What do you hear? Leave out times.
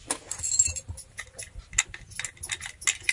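Scattered metallic clicks and clinks of a Godrej padlock and its keys being handled, locked and set down on a concrete floor.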